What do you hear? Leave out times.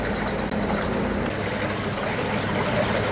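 Small forest creek trickling steadily, with a few brief high chirps now and then.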